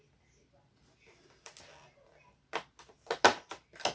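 A cardboard chocolate advent calendar door being opened: a faint rustle, then a quick run of sharp cardboard and packaging cracks and clicks in the second half as the door is torn out.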